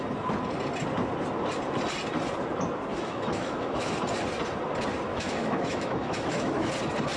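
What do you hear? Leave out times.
Narrow-gauge railway carriages running along the track, heard from on board: a loud, steady rush packed with rapid clicking of wheels on the rails.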